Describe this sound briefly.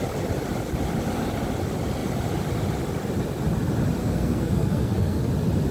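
Heavy Atlantic surf breaking over rocks at high tide.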